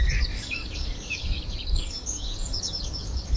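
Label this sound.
birds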